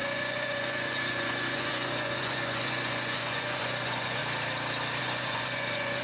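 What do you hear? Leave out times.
All-terrain vehicle engine running steadily at an unchanging pitch.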